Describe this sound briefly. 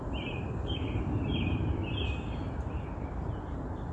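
Small birds chirping in runs of short, quickly repeated notes, over a steady low background noise.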